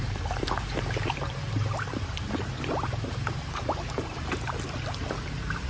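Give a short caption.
Koi crowding and thrashing at the pond surface, splashing the water in many quick, irregular splashes, over a steady low rumble.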